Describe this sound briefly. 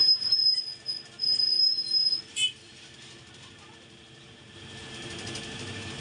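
Metal-forming press in a die workshop: a steady machine hum.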